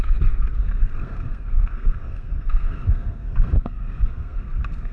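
Mountain bike descending a dirt singletrack: wind buffeting the camera microphone over the tyres rolling on dirt, with the bike rattling and a few sharp knocks from bumps, the strongest a little past halfway.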